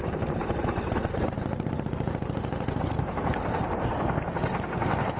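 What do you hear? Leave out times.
A firefighting helicopter flying with its water bucket.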